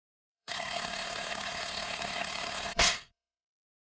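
A steady hiss starts suddenly and runs for about two seconds. It is cut off by one loud, sharp knock that dies away quickly, followed by silence.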